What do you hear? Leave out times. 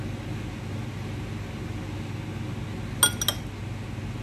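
Steady low background hum, like a fan or appliance.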